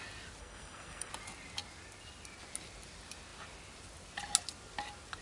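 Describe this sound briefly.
Carved wooden spoon knocking and scraping against the inside of an earthenware pot as soup is scooped out: scattered light clicks.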